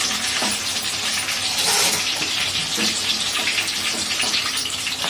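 Hot oil sizzling steadily in a kadai around fried small brinjals as they are lifted out with a wooden spatula, with a few light knocks, the loudest about one and a half seconds in.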